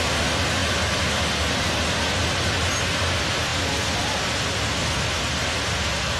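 Crushed-stone ballast pouring out of the bottom chutes of railway hopper wagons onto the track as the train creeps along: a loud, steady rushing hiss, over a steady low rumble from the moving train.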